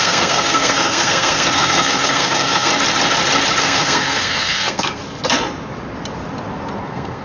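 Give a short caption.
HighTex 71008 automatic heavy-duty pattern sewing machine running steadily at speed, stitching a programmed pattern through thick multi-ply harness webbing.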